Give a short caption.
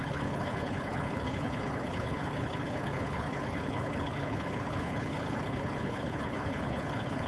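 Bus engine idling steadily, a constant low hum with a thin steady high whine on top.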